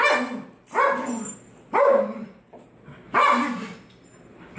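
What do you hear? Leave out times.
Two dogs squabbling over rawhide chews, one barking in short, sharp barks.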